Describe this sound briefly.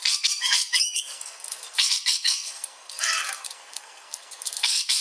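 Rainbow lorikeet calling.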